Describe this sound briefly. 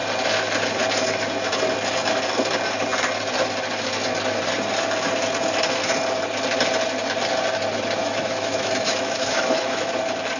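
Twin-shaft shredder running with a steady motor whine as its cutters grind up Kinetic Sand.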